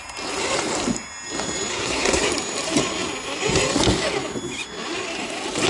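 Traxxas TRX-4 scale RC crawler's small electric motor and geared drivetrain running as the truck crawls slowly over tree roots, with two sharp knocks, one about four seconds in and one near the end.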